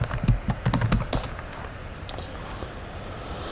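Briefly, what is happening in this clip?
Typing on a computer keyboard.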